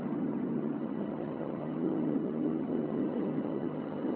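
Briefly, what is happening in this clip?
Steady rumble of a Falcon 9 rocket's engines heard from a distance.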